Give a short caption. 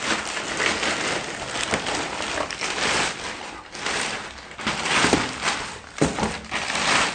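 Clear plastic bag crinkling and rustling in irregular bursts as it is handled and pulled off a metal washing-machine stand.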